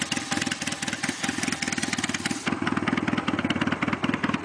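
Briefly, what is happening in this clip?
1980 Kawasaki KZ750 twin's air-cooled parallel-twin engine running steadily after a kick start.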